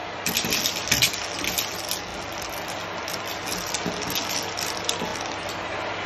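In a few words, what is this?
vacuum cleaner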